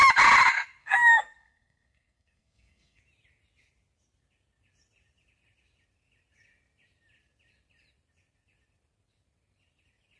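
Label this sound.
rooster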